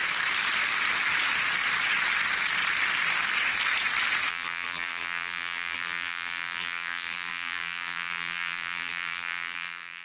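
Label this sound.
applause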